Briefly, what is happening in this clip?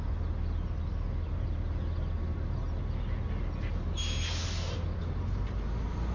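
Downtown street traffic with a steady low rumble of engines.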